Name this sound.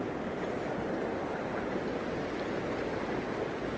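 stream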